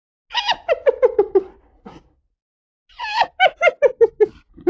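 Hyena giggling: two bouts of quick, repeated yelping notes, about six a second, each bout starting higher and settling lower in pitch.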